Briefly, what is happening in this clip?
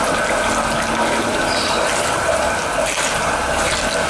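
Coconut-milk chili sauce simmering and bubbling steadily in a wok, with a few sharp clicks of the spatula against the pan.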